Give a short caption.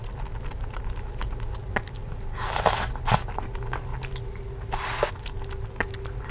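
Close-up chewing and biting of pizza crust and spaghetti, with crunches and small clicks, and a few louder crackles of a fork in an aluminium foil tray, over a steady low hum.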